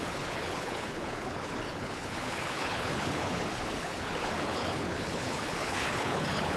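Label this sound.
waves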